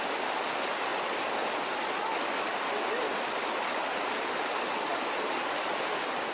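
A steady rushing noise, even and loud, that fades out near the end.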